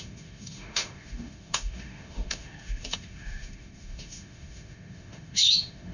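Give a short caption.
Two short, harsh bird calls.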